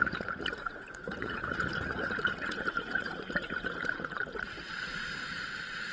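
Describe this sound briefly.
Underwater scuba breathing through a regulator, heard through the camera housing.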